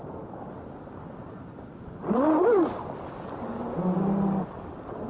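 A voice giving a short call about two seconds in that rises and then falls in pitch, followed by a lower, steadier held call a couple of seconds later.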